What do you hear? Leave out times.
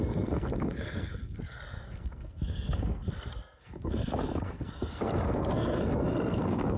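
Wind buffeting the microphone in a loud, gusting low rumble.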